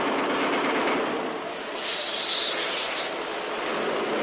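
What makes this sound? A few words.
mechanical noise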